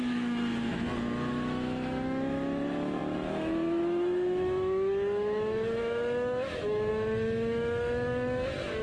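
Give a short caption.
2007 Yamaha R6's 600 cc inline-four engine at full track speed: its note drops off.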